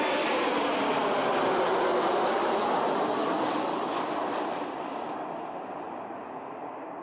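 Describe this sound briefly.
Embraer E190 jetliner's two turbofan engines passing low overhead on landing approach, gear down. The engine noise swells.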